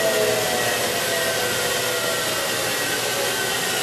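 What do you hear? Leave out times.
Thermwood C-40 CNC router running, a steady hum over a rush of air.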